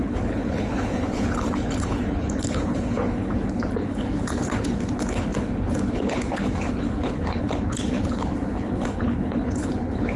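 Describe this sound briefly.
A person eating crispy fried chicken: biting into the crunchy coating and chewing, with scattered small crunches and clicks.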